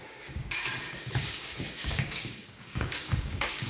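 Fencers' feet thudding and scuffing on a sports-hall floor during a rapier-and-dagger sparring exchange, with a steady rustling noise and a few sharp clicks near the end.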